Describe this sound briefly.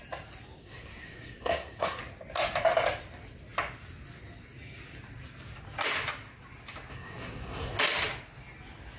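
Metal speaker-cabinet rigging brackets and fittings clanking and clicking as they are handled and fitted together: irregular sharp metal knocks, a few of them louder, over a steady low rumble.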